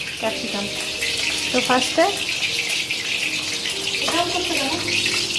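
A steady high hiss, with faint voices in the background.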